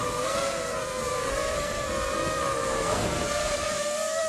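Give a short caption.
Four brushless motors (Cobra 2204 2300 KV) of a 5-inch FPV racing quadcopter spinning 5-inch three-blade props, heard from the onboard camera: a steady whine whose pitch rises and falls with the throttle and briefly drops several times.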